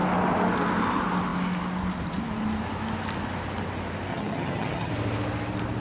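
Road traffic: a car going by, loudest about a second in, over a steady low hum that shifts pitch partway through.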